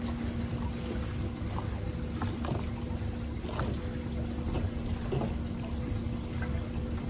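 Water lapping and trickling against a fishing boat's hull, with a few small splashes, over a steady low hum and rumble.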